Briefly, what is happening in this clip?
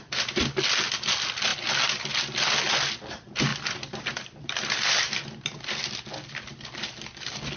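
Parchment paper crinkling and rustling as a rolling pin is pushed back and forth over pie dough between two sheets, in repeated irregular strokes.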